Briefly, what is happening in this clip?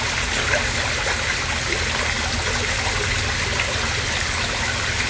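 Koi pond water running steadily, a constant trickling, streaming flow.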